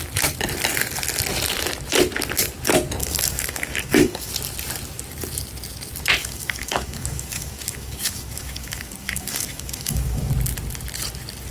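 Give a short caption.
Hands kneading and stretching glossy slime: sticky, crackling slime sounds with irregular sharp pops.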